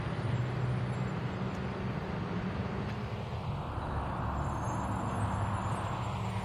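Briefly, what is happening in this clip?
Diesel city transit bus engine running as the bus drives off, its low drone changing pitch a few times and slowly fading, with car traffic passing.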